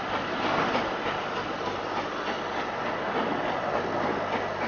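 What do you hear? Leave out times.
Steam locomotive running slowly towards the listener, its exhaust beats making a steady rhythm.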